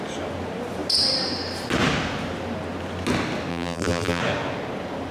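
A short, high whistle blast about half a second in, then a basketball bouncing four times on a hardwood gym floor, each bounce echoing. These are the free-throw shooter's dribbles before the shot.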